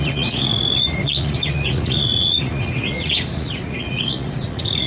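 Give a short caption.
A caged tailorbird singing.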